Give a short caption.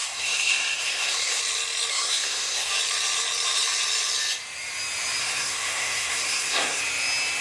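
Dremel 4000 rotary tool running at medium speed, its porting bit grinding the ports of a Chinese 80cc bicycle-engine cylinder during port matching: a steady whine over a grinding rasp.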